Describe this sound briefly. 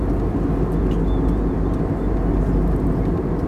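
Steady low rumble of airliner cabin noise, with the jet engines and airflow heard from inside the passenger cabin.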